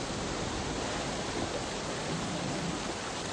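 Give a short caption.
Rushing water of a rocky mountain stream pouring over stones: a loud, steady rush.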